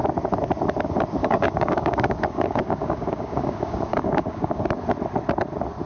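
Car driving on a dirt road, heard from inside the cabin: a steady rumble of tyres on gravel, with many quick clicks and crackles throughout.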